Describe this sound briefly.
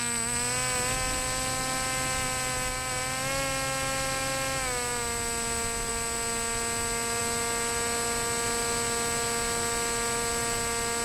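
RC airplane motor and propeller heard from the plane's onboard camera.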